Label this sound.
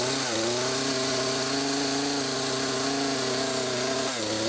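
chainsaw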